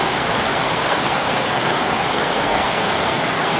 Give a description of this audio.
stream, small waterfall, Zoom H2n MS+ XY